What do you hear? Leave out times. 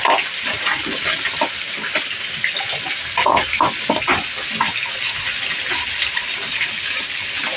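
Chicken shallow-frying in hot oil with a steady sizzle, while a metal spoon clinks and scrapes in a plastic bowl, mixing corn flour with water.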